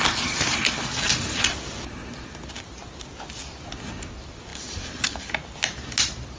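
Paper sticker sheet rustling as a planner sticker is peeled off, with a few sharp clicks. Then a quiet stretch, and a few more sharp taps near the end as long fingernails press the sticker onto the planner page; the last tap is the loudest.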